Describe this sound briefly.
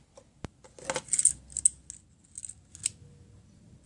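Scattered sharp metallic clicks and clinks of two self-adjusting universal wrenches being handled: their hinged steel jaws working and the tools knocking on a hard surface, coming singly and in short clusters with quiet gaps between.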